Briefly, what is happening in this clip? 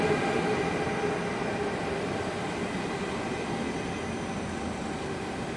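ÖBB Railjet train led by a Class 1216 Taurus electric locomotive running into the station.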